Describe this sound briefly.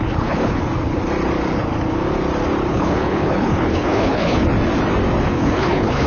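Dirt bike engine running under way on a trail, its revs rising and falling continuously.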